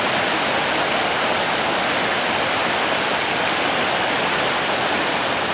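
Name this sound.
river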